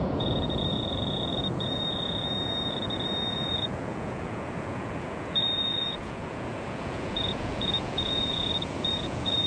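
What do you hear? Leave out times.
Handheld metal-detecting pinpointer sounding a high, single-pitch alert tone as it is probed in the sand over a buried coin.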